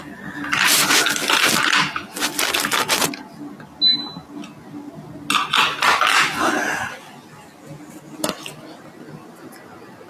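Handling noise from a phone being moved around: two bouts of loud rustling and scraping against its microphone, with clicks, and a single click later on.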